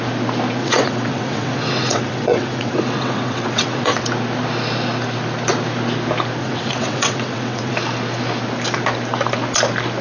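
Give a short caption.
Close-up mouth sounds of eating: chewing and licking food off the fingers.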